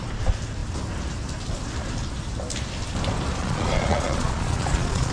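Steady rain hiss, with a single sharp knock about half a second in from the climber against the crane's steel lattice mast.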